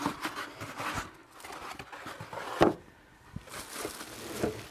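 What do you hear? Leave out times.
Moulded paper-pulp packaging being pulled off a polythene-wrapped appliance: scraping and rustling of pulp against plastic, with a few sharp knocks.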